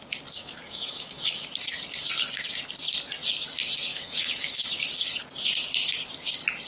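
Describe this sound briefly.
Silicone spatula stirring marmalade, vegetable oil and sugar in a glass bowl.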